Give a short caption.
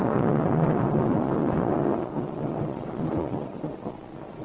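Revolver shots.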